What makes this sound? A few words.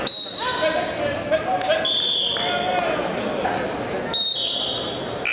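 buzzer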